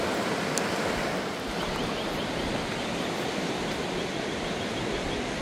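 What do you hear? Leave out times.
Steady rushing of a fast-flowing river, an even wash of water noise.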